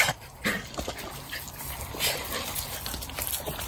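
A puppy making short dog noises as it noses at a log stump. The loudest comes right at the start, with smaller ones after it, over a low rumble.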